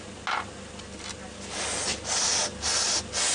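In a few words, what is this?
soldering iron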